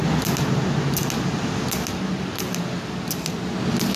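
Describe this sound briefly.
TIG welding arc on thin steel tube: a steady hiss over a low hum.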